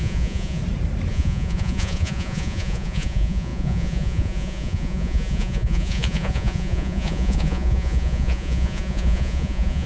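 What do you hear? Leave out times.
Car driving on a wet road, heard from inside the cabin: a steady low rumble of engine and road noise.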